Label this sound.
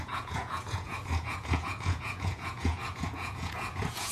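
dog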